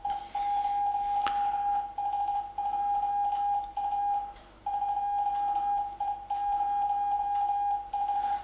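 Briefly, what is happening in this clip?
Morse code beeping from a DCT QRP transceiver kit's auto-CQ keyer, sending 'CQ CQ CQ DE 2E0SJA 2E0SJA' at 16 words a minute. It is a single steady tone keyed on and off in dits and dahs.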